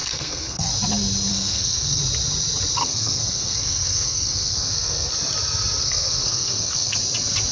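Steady high-pitched drone of insects, a continuous chorus that swells about half a second in, with a few faint clicks over it.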